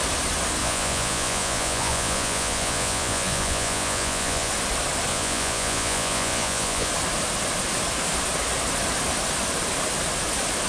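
River rapids rushing steadily over bedrock: a continuous roar of whitewater.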